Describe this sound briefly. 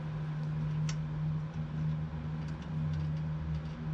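A steady low engine hum.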